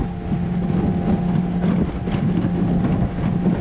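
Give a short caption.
A small aluminium boat's motor running with a steady hum while under way, with wind buffeting the microphone and water splashing against the hull.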